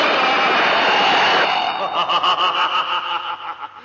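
Loud explosion rumble fades out a little under halfway through. A man's villainous cackling laugh follows, in quick, even pulses of about five a second on a steady pitch, and fades toward the end.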